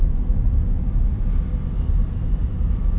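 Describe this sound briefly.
A car driving with a steady low road and tyre rumble.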